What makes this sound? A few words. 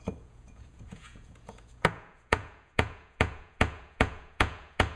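mallet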